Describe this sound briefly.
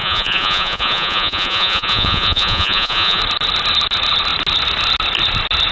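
Car engine idling with a steady hum.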